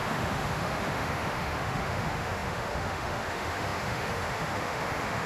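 Ocean surf washing onto a sandy beach, a steady rushing noise mixed with wind buffeting the phone's microphone.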